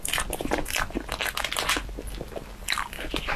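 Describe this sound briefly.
Close-miked chewing and mouth sounds of eating cream-filled sponge cake from a spoon, with many short clicks and smacks.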